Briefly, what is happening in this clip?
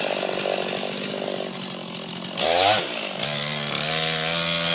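Chainsaw cutting into a large fir.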